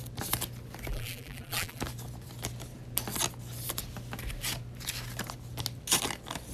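Trading cards being handled and flipped one after another, with soft clicks and the rustle of a clear plastic card sleeve. A faint low hum stops near the end.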